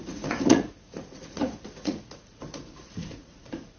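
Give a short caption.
A cat climbing a sisal- and plush-covered cat tree: its claws scratch and scrabble on the post and platforms in short irregular bouts.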